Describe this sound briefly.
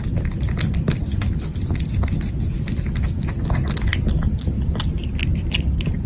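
A Korat cat eating dried bonito flakes from a small ceramic saucer: faint, steady chewing and licking with many soft clicks and a handful of sharper clicks scattered through.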